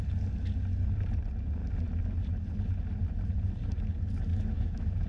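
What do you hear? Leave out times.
Snowmobile engine running under way, a loud steady low drone whose pitch rises and falls a little as the throttle changes.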